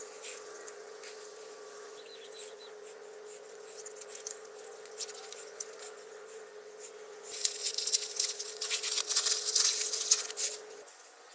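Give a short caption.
A steady hum with faint ticks and rustles.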